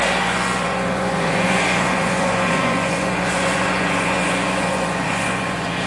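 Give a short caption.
Engine of a small ride-on tandem road roller (MUC-300) running at a steady speed as the roller drives over turf, an even hum with a strong low note.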